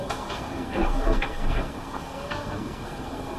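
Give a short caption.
Inside a Solaris Urbino 18 natural-gas articulated bus: steady running noise.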